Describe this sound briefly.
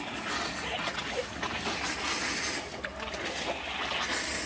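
Water trickling and splashing from the thin spouts of a metal mineral-water fountain into its metal petal basins, a steady splashing noise.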